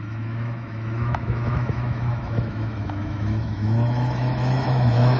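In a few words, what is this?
truck engine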